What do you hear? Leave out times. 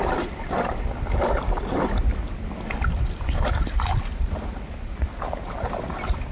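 A caught fish being handled in shallow water at a pond's edge.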